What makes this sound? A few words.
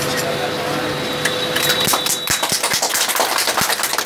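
applause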